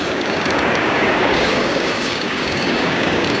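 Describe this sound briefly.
Spinning reel's drag buzzing steadily as a big fish strips line off against it.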